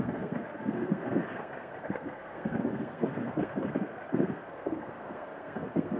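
Snowmobile running along a bumpy trail, its engine noise broken by irregular thumps and rattles as the machine jolts over the rough snow.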